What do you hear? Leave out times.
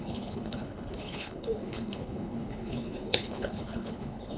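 Hands mixing and squeezing rice with fish curry on plates: soft, scattered wet squishes and small clicks over a steady low hum.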